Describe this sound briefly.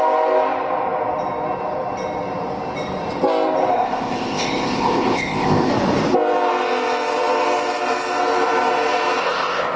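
BNSF diesel freight locomotives sounding a multi-note air horn as they approach and pass.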